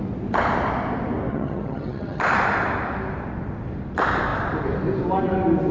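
Three cricket bat strikes on a ball, a little under two seconds apart, each a sharp crack that rings on in a large hall.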